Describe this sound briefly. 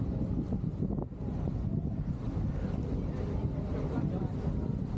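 Wind buffeting the microphone over the steady wash of choppy water against a stone quay, with people talking nearby.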